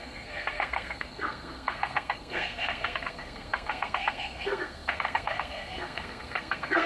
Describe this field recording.
In the park, Frog sound, Ecological pool, Zoom H2n MS+XY